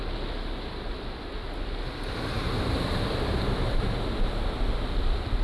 牛角港, Nangan Township - sound of the waves
Small port, sound of the waves